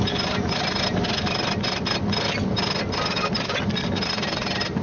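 Electric jigsaw running and cutting through layered plywood: a steady sawing rasp with a thin high motor whine above it.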